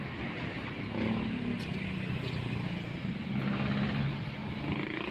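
Traffic on a busy city road: cars and a motor scooter driving past, with a steady engine hum that swells from about half a second in and eases near the end.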